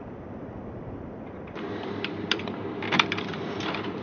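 A low steady rumble gives way, a little under halfway in, to a vending machine's hum. Several sharp metallic clicks follow as coins are fed into the machine's coin slot.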